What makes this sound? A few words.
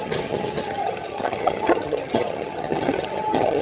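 voices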